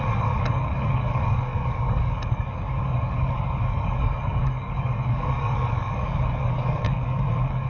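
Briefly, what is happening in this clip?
Steady, loud wind rush buffeting a GoPro action camera's microphone while cycling on a road, with tyre hum on asphalt mixed in.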